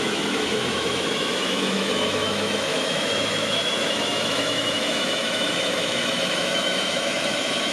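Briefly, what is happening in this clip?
Ford Fiesta ST's 1.5-litre turbo three-cylinder running on a rolling-road dyno, together with the dyno's cooling fan: a steady drone with a whine that slowly rises and falls in pitch.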